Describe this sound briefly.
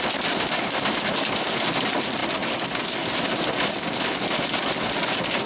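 Heavy wind-driven rain pelting a vehicle, a steady dense hiss with no let-up, over the vehicle's running engine.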